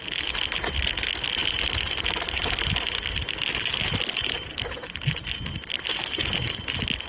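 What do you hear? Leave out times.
Bicycle rolling over a rough, cracked, grit-strewn concrete farm track: tyres crunching on loose grit and the bike rattling, with dense rapid clicks and occasional low thuds from bumps.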